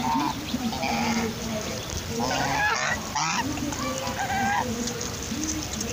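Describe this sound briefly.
Brown Chinese geese honking in a loose run of calls.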